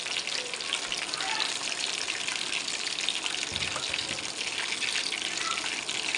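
A whole fish deep-frying in a wok of hot oil, giving off a steady crackling sizzle.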